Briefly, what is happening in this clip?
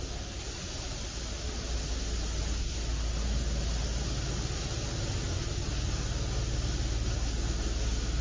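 Steady hiss of compressed air from a pneumatic spray or blow tool, over a low hum.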